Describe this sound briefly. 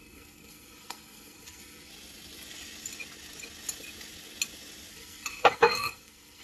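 Raw chicken pieces going into a frying pan of sautéing onions with a faint sizzle.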